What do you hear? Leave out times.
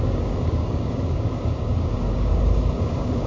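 Off-road vehicle driving over a rough dirt trail, heard from the cab: a steady low rumble of engine and trail noise with a faint steady hum.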